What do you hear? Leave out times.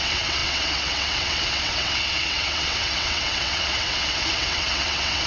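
Steady high whine of the motors and propellers of the aircraft carrying the camera in flight, with a low wind rumble underneath.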